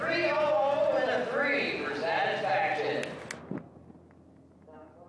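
A man talking over a public-address system for about four seconds, cut off by a couple of sharp clicks, then fainter speech.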